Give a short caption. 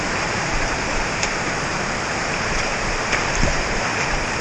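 Shallow creek water running and rippling over a sandy bed: a steady rushing with no pitch to it.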